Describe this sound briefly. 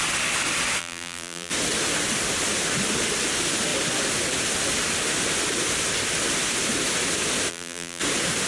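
Steady rushing of a waterfall.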